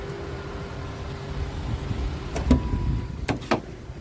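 DAF CF truck cab door being opened: a sharp click from the handle and latch a little under three seconds in, then two more clicks about a second later as the door comes open, over a steady low rumble.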